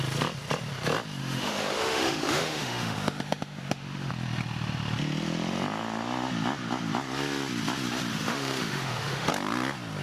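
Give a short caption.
Dirt bike engine being ridden hard, revving up and dropping back again and again.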